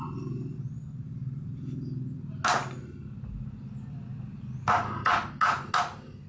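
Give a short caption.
A wood chisel being struck to cut a mortise in timber.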